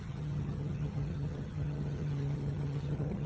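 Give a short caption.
Outboard motor on a rigid inflatable boat running steadily at speed, with a constant engine drone under the rush of the wake and wind buffeting the microphone.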